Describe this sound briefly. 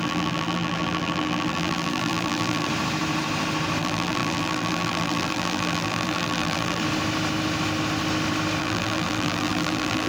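Trailer-mounted leaf vacuum loader running steadily: a constant engine and fan drone with a steady whine over it.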